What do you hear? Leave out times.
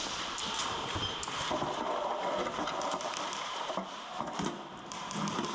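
Airsoft game in progress: irregular sharp clicks and snaps of airsoft replicas firing and BBs striking, scattered throughout, over footsteps and gear noise.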